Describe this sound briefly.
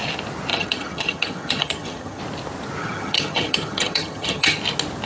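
Irregular light metallic clicks and clinks of screws and hand tools being worked on a three-jaw chuck and its backing plate.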